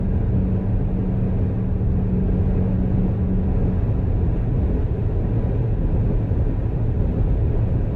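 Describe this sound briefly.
Steady road and engine rumble of a car cruising at highway speed.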